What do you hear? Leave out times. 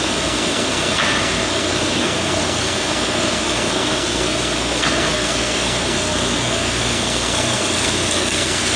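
Finger jointing line running.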